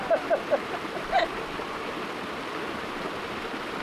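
Steady rush of a mountain stream and small waterfall, broken in the first second by a quick run of about five short, high-pitched cries from a person, and one more about one and a half seconds in, as she lowers herself into the ice-cold water.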